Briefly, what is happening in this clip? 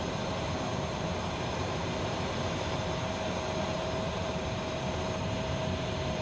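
Aero L-29 Delfin jet trainer's single turbojet engine running steadily, heard from inside the cockpit together with rushing airflow, a constant whine running through it.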